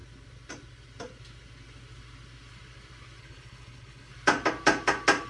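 A few knocks of a spatula in a frying pan of browning beef, then a quick run of five or six sharp clinks of cookware about four and a half seconds in, one leaving a brief metallic ring.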